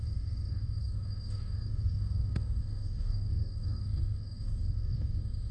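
Insects in mangrove droning steadily at two constant high pitches, over a low rumble, with a few faint bird chirps and one sharp click about two and a half seconds in.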